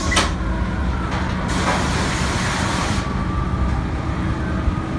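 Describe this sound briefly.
Car wash tunnel equipment running with a steady machinery hum.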